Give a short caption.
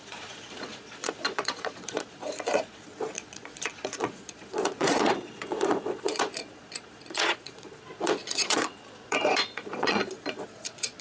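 Irregular metallic clicks and clinks of a bearing puller's arms, jaws and screw being handled and fitted onto a moped engine's crankcase, with a few louder knocks of metal on metal.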